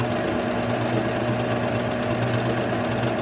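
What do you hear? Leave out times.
Electric sewing machine running steadily at fast speed, stitching a straight seam along a pillow's edge without pausing.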